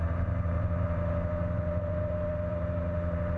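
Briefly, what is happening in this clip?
Ultralight aircraft's engine and propeller droning steadily in cruise flight.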